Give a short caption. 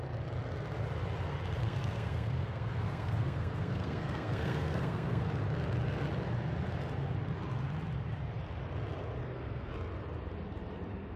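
Loud jet engine noise from an F-16 on the flight line.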